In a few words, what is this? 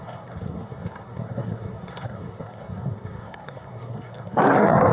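footsteps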